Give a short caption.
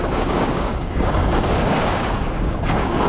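Skis hissing and scraping through snow in a run of linked turns.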